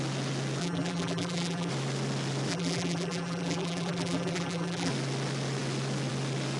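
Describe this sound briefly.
Helicopter in flight: a steady, loud drone of engine and rotor, with a strong low hum over a constant wash of noise that does not change.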